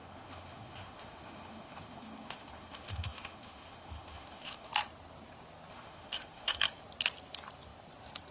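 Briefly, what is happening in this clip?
Close-miked eating: chewing and wet mouth sounds, with sharp crunchy clicks scattered through.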